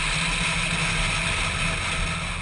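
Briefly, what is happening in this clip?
Motorcycle engine running under way at road speed, heard from the rider's own bike, with a steady rush of wind.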